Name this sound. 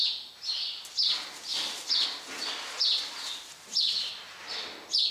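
bird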